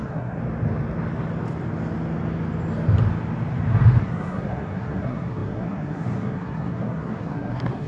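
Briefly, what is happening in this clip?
Garbage truck engine running steadily, a low even hum.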